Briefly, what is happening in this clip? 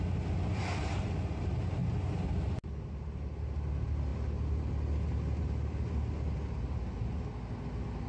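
MAZ timber truck's diesel engine running steadily on the road, a loud low rumble with road noise heard from the cab.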